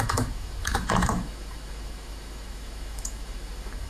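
Computer keyboard keystrokes: two quick runs of key taps in the first second and a half, as a number is retyped in the code, then a single faint click about three seconds in.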